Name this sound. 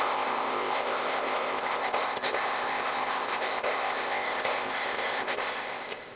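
toy motor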